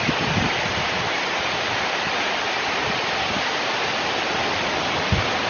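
Steady outdoor background hiss with a few faint low thuds; no distinct bird calls or pecking stand out.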